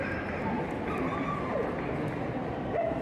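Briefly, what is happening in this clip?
Dogs whining and yipping over the talk of many people in a large sports hall.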